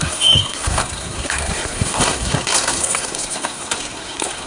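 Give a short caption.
Pedal go-kart and bicycle rolling on pavement: irregular rattling, clicks and knocks, with a couple of brief high squeaks.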